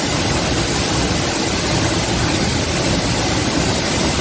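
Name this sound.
waterfall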